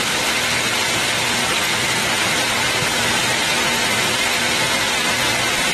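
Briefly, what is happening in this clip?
Steady sizzle of hot oil frying on the stove: sliced potatoes in a skillet and a batch of flour-dredged chicken wings.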